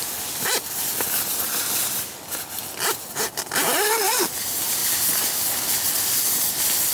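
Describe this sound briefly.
Several zipper pulls with fabric handling between them, two of the pulls long.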